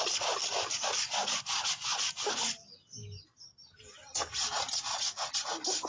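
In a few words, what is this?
garden sprayer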